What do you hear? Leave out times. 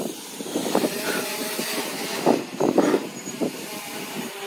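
Small quadcopter drone's propellers buzzing in flight, the motor hum drifting slightly in pitch, with several brief louder knocks.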